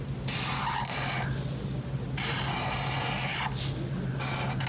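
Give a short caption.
Black permanent marker (Sharpie) tip rubbing across paper in short strokes with brief pauses between, tracing outlines.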